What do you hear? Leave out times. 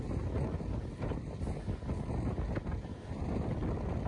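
MEMU electric multiple-unit train running at about 99 km/h.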